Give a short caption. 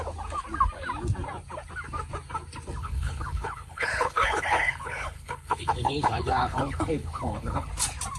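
Burmese game chickens clucking around the wire cages.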